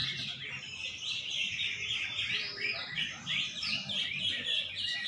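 Many caged green leafbirds (cucak ijo) singing at once: a dense, continuous chatter of overlapping high chirps and trills.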